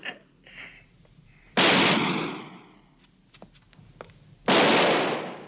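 Two pistol shots about three seconds apart, each with a long echoing tail that dies away slowly.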